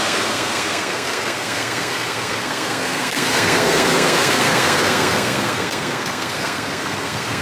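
Paper stencil being peeled off a spray-painted canvas: a rustle and crackle of paper swelling a little after three seconds in, with a few sharp ticks later, over a steady hiss.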